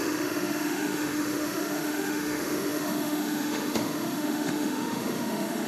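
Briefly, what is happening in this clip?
Hydraulic pump and motor of an Adira upstroker press brake running steadily, a continuous mechanical hum.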